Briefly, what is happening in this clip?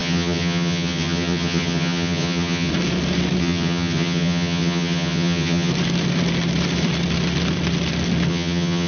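A Toyota Rush driving in heavy rain, heard from inside the cabin: a steady engine hum under a hiss of rain and wet tyres.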